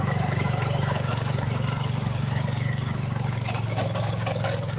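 Walk-behind hand tractor's engine running steadily under load, with fine regular pulsing, as its rotary bed-former tills and throws soil. About four seconds in, a brief patch of scraping and rattling rises over the engine.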